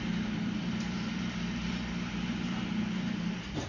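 Steady mechanical hum with a hiss over it, cutting off abruptly about three and a half seconds in.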